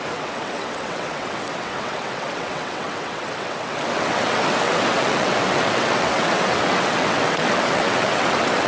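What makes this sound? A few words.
river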